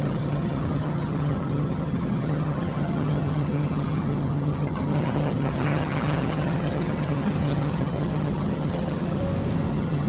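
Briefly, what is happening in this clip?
Hidromek hydraulic excavator's diesel engine running steadily under working load, with a steady whine from the hydraulics. Soil spills and pours from the bucket now and then as it dumps and digs.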